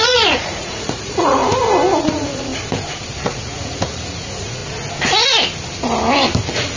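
Kittens mewing during a play-fight: about four short, high mews, the loudest about five seconds in, with a few soft clicks in between.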